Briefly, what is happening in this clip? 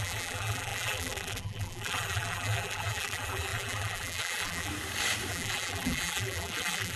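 Small solid-state Tesla coil (single IRF640 MOSFET) running, its brush discharge from a nail breakout point giving a steady crackling hiss over a low hum.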